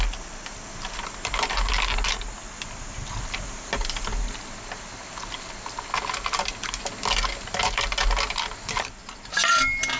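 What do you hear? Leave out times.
Wooden chopsticks stirring and scraping in a stainless steel bowl, in irregular bursts.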